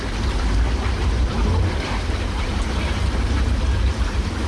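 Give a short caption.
Humvee's diesel V8 running with a steady low rumble, heard inside the cab while the truck sits stuck in deep water that has flooded in.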